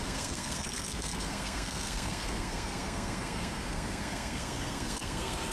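Cooking oil poured in a thin stream from a plastic packet into a large iron kadai, a steady trickling splash, over constant street traffic noise.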